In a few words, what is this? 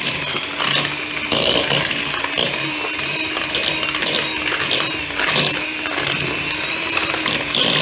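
hand mixer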